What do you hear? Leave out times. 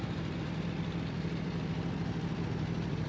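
Aprilia Tuono V4 1100 Factory's V4 engine, fitted with a full Akrapovic carbon racing exhaust, idling on the dyno.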